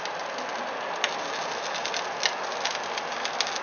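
Thin pancake batter sizzling in a hot frying pan, a steady hiss broken by a few sharp clicks.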